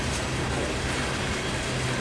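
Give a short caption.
Coal hopper cars of a Norfolk Southern freight train rolling through a railroad crossing: a steady, loud noise of steel wheels on the rails, with clickety-clack and some wheel squeal.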